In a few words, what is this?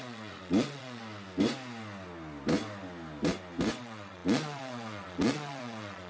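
dirt bike engine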